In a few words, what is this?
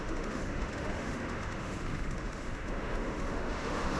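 wind and surf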